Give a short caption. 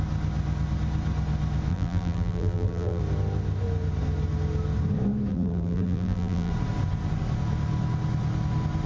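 Competition car's engine idling, heard from inside the caged cabin.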